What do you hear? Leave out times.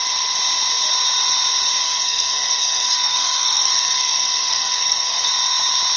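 Bench drill press running steadily with a high whine, spinning a sanding pad against a stone held up to it for polishing.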